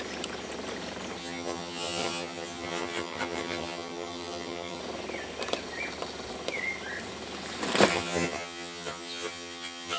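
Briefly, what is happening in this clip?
Outdoor river ambience.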